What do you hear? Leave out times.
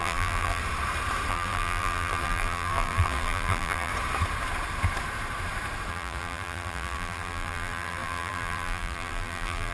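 Honda CB500X's parallel-twin engine running steadily as the motorcycle rides over loose, coarse gravel, with scattered clicks of stones under the tyres.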